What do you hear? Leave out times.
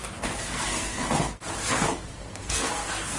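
Paddle hairbrush dragged through long curly hair in repeated strokes, a scratchy rustling that swells and fades with each stroke.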